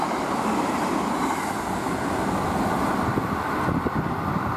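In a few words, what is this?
train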